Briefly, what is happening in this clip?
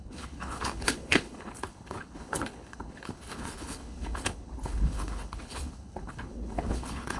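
Paper pages of a LEGO instruction booklet being turned one after another: faint rustles and flicks of paper at irregular intervals.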